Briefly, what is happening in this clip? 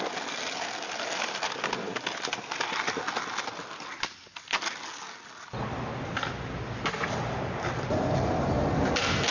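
Skateboard wheels rolling on concrete, with sharp clacks and smacks of the board popping and landing.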